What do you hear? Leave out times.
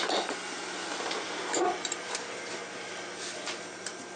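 Chopped fruit, flour and sugar being stirred in a stainless steel pot: a utensil scrapes and clinks against the metal pot in several short bouts.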